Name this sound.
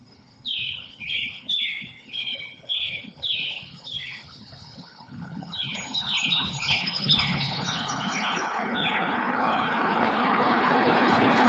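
songbird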